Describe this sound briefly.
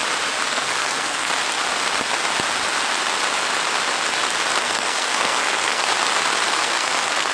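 Heavy rain falling steadily on trees, grass and a wet, flooded lane, an even, unbroken hiss of rain.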